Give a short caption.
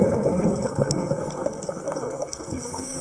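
Scuba diver breathing through a regulator.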